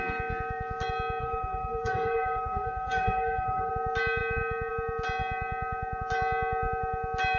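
Clock bell striking midnight: eight strokes about a second apart, each ringing on into the next.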